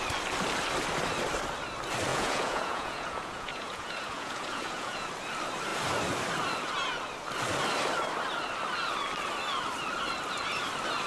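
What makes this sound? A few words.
sea waves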